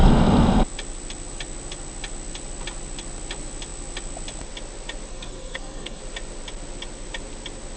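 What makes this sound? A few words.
thunder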